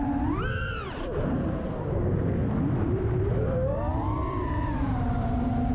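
FPV racing quadcopter's four brushless motors (T-Motor F60Pro II spinning 5-inch props) whining, the pitch surging up and falling back with each throttle punch: up about half a second in, again around the middle, and sharply at the end. A low rushing noise runs underneath.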